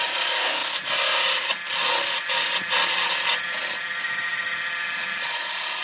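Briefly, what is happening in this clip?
Hand-held turning tool cutting a spinning wooden blank on a wood lathe: a loud, continuous scraping hiss of wood being cut, over a steady tone. The cutting noise breaks off briefly several times as the tool comes off the wood.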